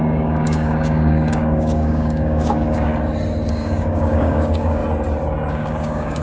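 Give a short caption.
A steady low machine hum, with faint light clicks and scrapes of a small metal tool working around the rim of the old front hub seal of a Unimog as it is pried out.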